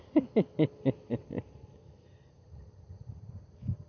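Laughter trailing off in a run of short bursts, about four a second, that fade out about one and a half seconds in.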